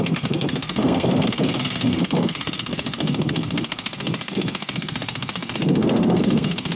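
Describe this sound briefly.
Electric jackhammer with its bit modified to accept pipe, pounding a metal pipe fence post into gravelly ground.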